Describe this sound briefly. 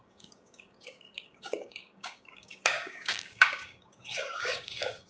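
Close-up eating sounds.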